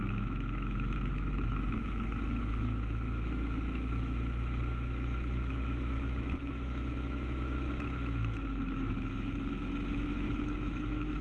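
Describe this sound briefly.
A vehicle's engine running steadily while driving along a road, with road and wind noise.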